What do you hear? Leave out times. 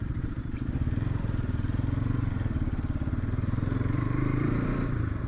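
Motorcycle engine running as the bike is ridden along a rough dirt trail, its note shifting with the throttle. Scattered small knocks run through it.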